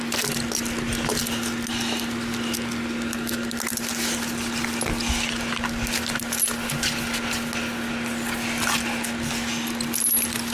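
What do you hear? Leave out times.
Metal hardware clinking and knocking again and again, over a steady low hum.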